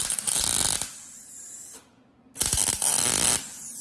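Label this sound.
MIG welder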